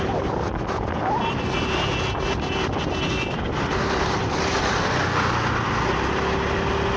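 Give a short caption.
Motorcycle on the move, its engine running steadily under wind rushing over a helmet-mounted microphone.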